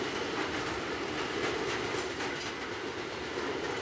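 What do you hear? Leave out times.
Intermodal freight train of pocket wagons carrying lorry semi-trailers rolling past slowly and close: a steady heavy rumble of wheels on rail, with a few sharp clicks at irregular intervals as wheels cross rail joints.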